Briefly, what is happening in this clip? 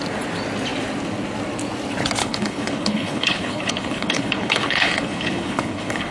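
Scattered sharp clicks and knocks, irregular and sometimes several close together, over a steady low hum.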